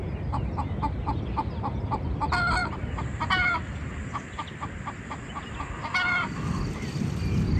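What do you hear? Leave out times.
Domestic chickens clucking.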